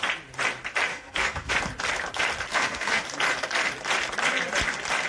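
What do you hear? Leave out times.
A small group of people clapping their hands in steady, continuous applause.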